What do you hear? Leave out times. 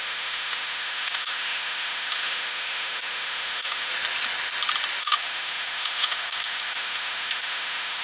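Light, irregular clicks and taps of drawing tools being used and handled on a tabletop, over a faint steady hiss.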